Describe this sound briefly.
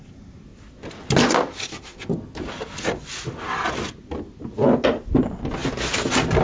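Cardboard packing being handled and pulled off the plastic base of a 4moms Mamaroo baby rocker: irregular rubbing and scraping, broken by a few sharp knocks.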